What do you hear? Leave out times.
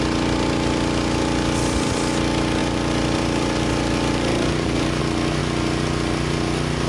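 Pressure washer running: a Honda GX270 single-cylinder engine driving a General Pump triplex pump, with water spraying from the wand.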